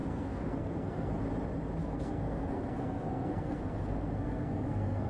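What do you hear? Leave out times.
Tatra T6A5 tram running along the track, heard from inside the passenger saloon: a steady rumble of wheels on rail and traction equipment.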